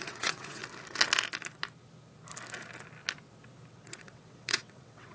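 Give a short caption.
Fingers stirring through a pile of Mike and Ike Italian Ice chewy candies on a tabletop, the candies clicking and rustling against each other and the surface. The sound comes in faint bursts with short pauses between.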